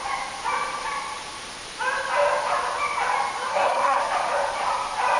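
Hounds baying as they run a hare's trail, the calls overlapping, easing off during the first two seconds and picking up again about two seconds in.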